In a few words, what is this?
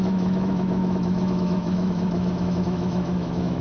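motorcycle engine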